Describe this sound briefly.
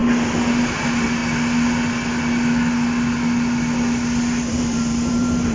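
Iyo Railway Takahama Line electric train at the platform, running with a steady hum under a rumbling noise.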